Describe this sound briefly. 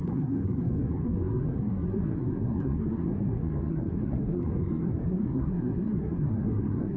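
Steady cabin noise inside a Boeing 737 MAX 8 airliner in flight: a deep, even rumble of airflow and CFM LEAP-1B turbofan engines, with a faint steady whine above it.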